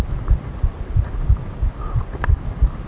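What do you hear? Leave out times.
Commencal Meta HT hardtail mountain bike rolling over a gravel track.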